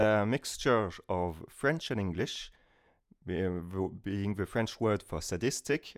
Speech > Solo speech
I'm half French half British, so that explains my accent. 2025 05 06 France.
Dare, Tascam, NT5, pseudonym, male, Rode, FR-AV2, Dare2025-07